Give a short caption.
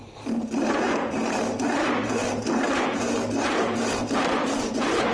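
Crosscut hand saw cutting through an old painted pine board, in a steady, even rhythm of back-and-forth strokes.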